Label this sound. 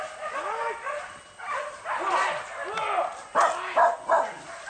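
dog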